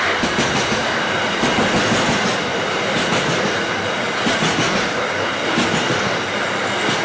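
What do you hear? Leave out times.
Loaded container wagons of a freight train rolling past, their steel wheels clattering over the rail joints, with a couple of short high wheel squeals.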